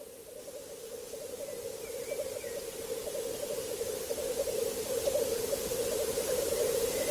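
Black grouse males at a lek, a continuous low bubbling, cooing chorus from several birds, growing steadily louder.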